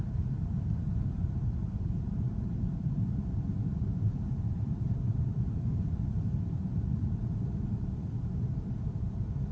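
Steady low rumble of outdoor city ambience, with no distinct blasts.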